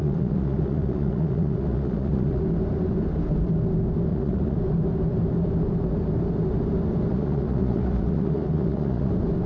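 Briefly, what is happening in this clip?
Steady road and engine noise heard inside a car cruising on an expressway: a constant low drone with tyre rumble.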